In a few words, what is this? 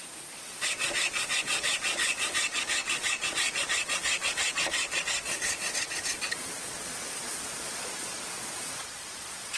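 hand saw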